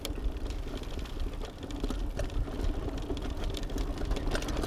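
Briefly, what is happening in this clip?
Mountain bike ridden along a dirt trail: tyres rolling over the ground.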